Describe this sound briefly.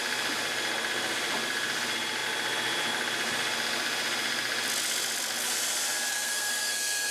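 Belt grinder running with a steel sword blade ground against its contact wheel.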